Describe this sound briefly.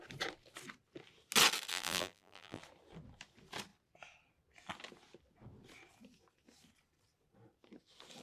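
Wrapping paper crinkling and tearing as a present is unwrapped, coming in fits and starts.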